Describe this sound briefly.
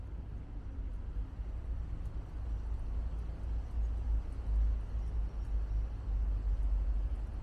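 Low rumble of city background noise, the kind of sound road traffic makes.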